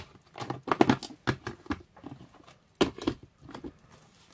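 Distress Oxide ink pad cases knocking and clacking as they are picked up and set down on a craft mat: a run of sharp taps in the first two seconds and a few more about three seconds in.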